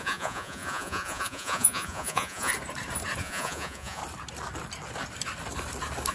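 A dog panting hard after running, with scattered light clicks and rustles.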